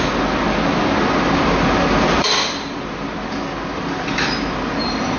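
Wire doors of plastic dog crates being unlatched and swung open, metal rattling and clinking, with one sharp clank about two and a half seconds in.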